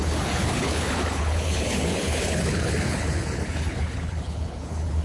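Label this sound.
lake waves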